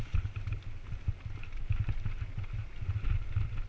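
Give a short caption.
Mountain bike descending a leaf-covered dirt trail, heard through a helmet-mounted action camera.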